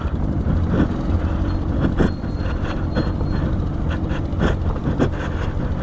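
Off-road motorcycle running slowly over rough ground: a steady low engine rumble with irregular knocks and rattles from the bike, spaced about half a second to a second apart.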